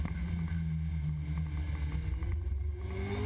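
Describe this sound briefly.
Sport motorcycle engine heard from an onboard camera, pulling at high revs.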